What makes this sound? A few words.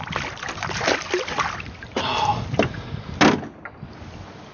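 fish splashing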